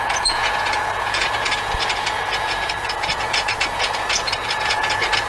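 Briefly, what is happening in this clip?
A train of wheeled baggage carts rattling and clattering as a small baggage tractor tows them, with a steady high whine underneath.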